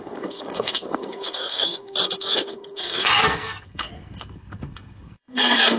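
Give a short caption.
Power drill boring holes through a steel mounting bracket. A steady motor whine runs under repeated scraping bursts of the bit cutting the metal.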